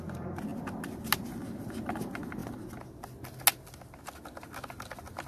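Screwdriver working the screws of a string trimmer's plastic rear engine cover: scattered small clicks and light scraping of metal on plastic, with two sharper clicks.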